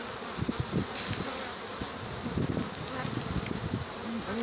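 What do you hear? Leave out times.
Honeybees buzzing around an opened hive and a frame of brood comb, a steady drone.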